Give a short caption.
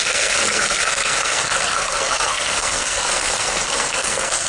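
An egg cracked into hot oil in a nonstick pan: a couple of faint shell clicks.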